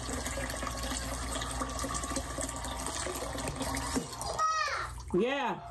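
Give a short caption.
Bathroom sink faucet running in a steady stream into the basin during tooth brushing.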